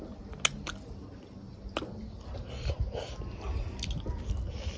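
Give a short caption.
A person chewing mouthfuls of rice and dal eaten by hand, with many short mouth clicks.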